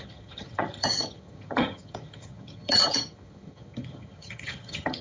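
Light knocks and clinks of kitchenware being handled: a handful of separate sharp strikes, the loudest and brightest a little past the middle.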